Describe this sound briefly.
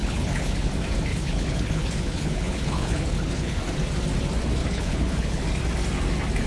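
Steady splashing of water running into a ship's open-air bath, over a constant low rumble.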